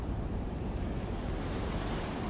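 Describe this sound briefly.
Ocean surf washing in around the feet in shallow water: a steady rush of foaming wash.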